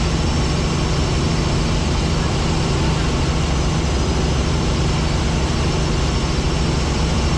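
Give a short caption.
Helicopter in flight, its engine and rotor running with a loud, unchanging drone and a few steady higher tones over it.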